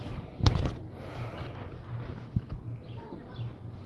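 Street background with a low, steady hum, broken by a sharp knock about half a second in and a fainter click about two and a half seconds in.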